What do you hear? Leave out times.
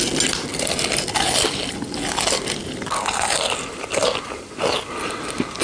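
Close-miked crunchy eating: many crisp bites and chewing crunches, one after another.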